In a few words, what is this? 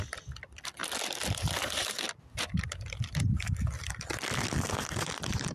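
plastic packet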